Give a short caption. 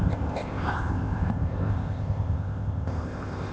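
Royal Enfield Classic 350's single-cylinder engine running steadily while the bike is ridden, its low, even beat heard under wind noise on the microphone.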